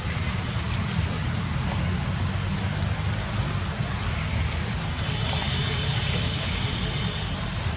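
Insects droning: one steady, high-pitched buzz that does not vary, over a low rumble of wind on the microphone.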